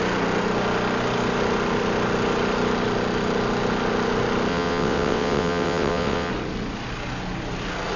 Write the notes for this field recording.
A loud portable electric generator in front of a "Maxima" store + traffic sounds. Recorded with ZOOM H5.